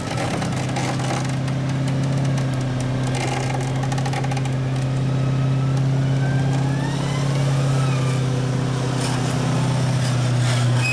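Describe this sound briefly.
Land Rover 4x4's engine running hard at steady raised revs while the vehicle works through deep mud, the note shifting a few times.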